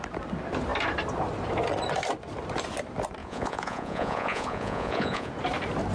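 Handling noise: a run of irregular clicks, knocks and rustles as a handheld camera is moved about on a yacht's teak deck.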